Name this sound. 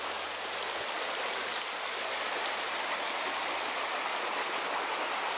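stream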